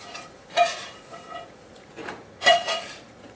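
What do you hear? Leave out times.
A metal spatula scraping and tapping stuck scrambled egg off a cast iron skillet: a quick run of scrapes, each with a short metallic ring.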